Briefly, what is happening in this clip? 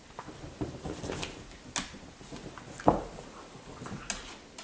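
Dogs playing on a blanket-covered dog bed: irregular clicking and scuffling, with small dog noises now and then.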